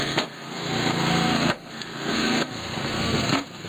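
Small petrol engine of a hydraulic rescue-tool power unit running hard while a hydraulic spreader forces a car door open. Its sound dips sharply and swells back roughly every one and a half to two seconds.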